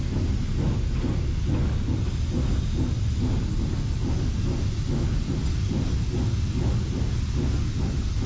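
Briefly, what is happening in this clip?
Narrow-gauge 2-8-2 steam locomotive D&RGW No. 491 running under way, heard from inside its cab: a steady, rapid rhythmic beat of the working engine and running gear with a hiss of steam.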